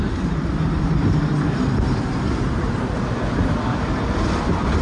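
Hong Kong double-decker tram running, heard from the upper deck: a steady rumble of the wheels on the rails with a faint motor hum that fades about two seconds in.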